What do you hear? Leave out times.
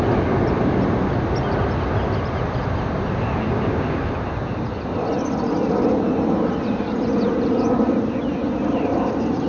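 Outdoor field recording of many small birds giving quick, high chirps and calls over a steady low background rumble.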